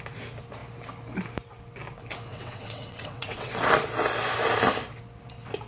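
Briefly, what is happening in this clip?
Chopsticks clicking and knocking against ceramic bowls and a frying pan while noodles are eaten.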